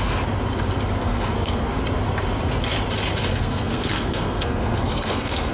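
Steady room hum with scattered short clicks and light rustling.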